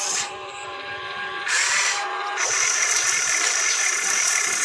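Radio-controlled excavator's electric motors whining steadily as it lifts a bucket of soil and swings toward the dump truck. The whine drops quieter about half a second in and comes back louder with a short rising glide a little before two seconds in.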